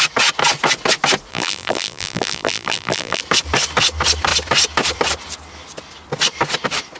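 Hand planing and scraping of a glued-up redwood panel to take off dried glue and paper: quick, short rasping strokes, about five a second, that thin out and stop about six seconds in.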